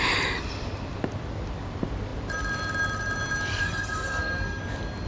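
A telephone ringing: one steady ring lasting about two and a half seconds, starting about halfway in.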